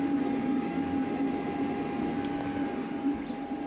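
Creality CR-X 3D printer printing, its motors whirring in short stretches that shift in pitch as the print head moves, over a steady tone.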